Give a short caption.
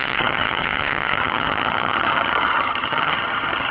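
Adventure motorcycle ridden on a dirt trail, heard through heavy wind buffeting on the microphone.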